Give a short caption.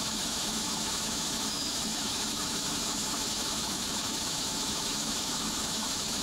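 Creek water babbling over rocks into a pool, a steady hiss, with birds calling now and then.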